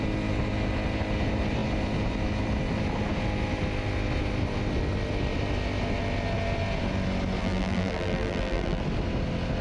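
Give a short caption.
Motorcycle engine running under way.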